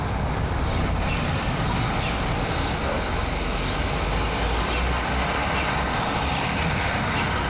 Piazza della Pace, Sassoleone BO, Italy - Sassoleone Piazza della pace ambience
Sassoleone Piazza della pace ambience, recorded with a Sony PCM-M10
EMR, Italia